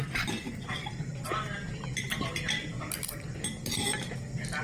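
Metal fork and spoon clinking and scraping against a ceramic bowl and plate while eating, a string of short, sharp clinks.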